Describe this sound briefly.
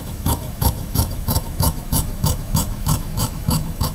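Tailor's shears cutting through blouse fabric.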